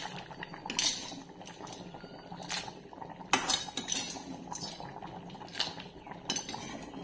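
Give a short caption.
Snail curry boiling in a metal pan.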